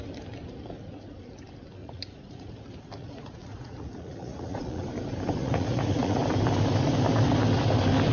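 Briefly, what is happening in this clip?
Toyota Tacoma pickup rolling down a gravel road toward and past the microphone, engine running and tyres on the gravel.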